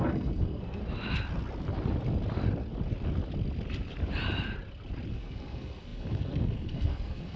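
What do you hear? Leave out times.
Wind rushing over the microphone and tyres rolling on a dirt trail during a fast mountain bike descent, a steady rumble.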